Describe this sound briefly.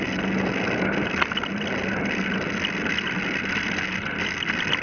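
Bicycle rolling over a gravel forest track, picked up by a camera mounted on the bike: steady tyre-on-gravel noise and rattling with scattered sharp clicks.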